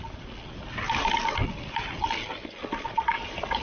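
Hardtail mountain bike riding a dirt forest trail: tyre noise on dirt with a rattle of clicks and knocks from the bike, growing louder and busier about a second in.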